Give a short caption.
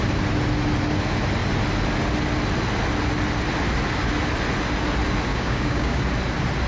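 Wind buffeting the microphone on an open high-rise rooftop deck: a steady, loud low rumble, with a thin steady hum running underneath.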